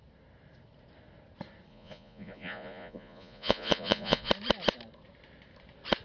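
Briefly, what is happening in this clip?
Airsoft rifle firing in full-auto bursts.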